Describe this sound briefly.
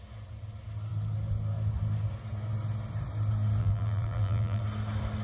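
Electric ride-on mower running with its blades at low speed: a steady low hum that grows louder as the mower comes closer.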